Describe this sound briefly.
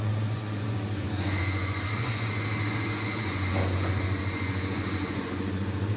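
A semi-automatic 5-gallon water barrel brushing machine runs its wash cycle, its electric motor spinning the rotary brushes around the barrel.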